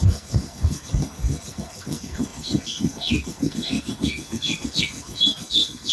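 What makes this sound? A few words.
crayon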